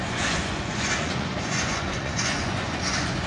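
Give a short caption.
Freight cars of a slow-moving manifest train rolling past.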